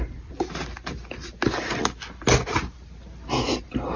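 A plastic food-storage container being handled and its snap-on lid pried off, with scattered light taps and rustles and one sharp plastic click about halfway through.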